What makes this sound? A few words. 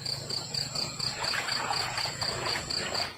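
insect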